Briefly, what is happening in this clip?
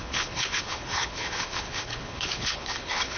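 Metal-tipped dotting tool scraping pressed eyeshadow out of the pans of a plastic palette.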